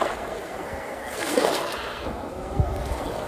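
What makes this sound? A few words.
ocean waves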